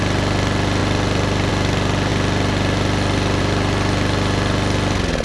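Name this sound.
lawnmower engine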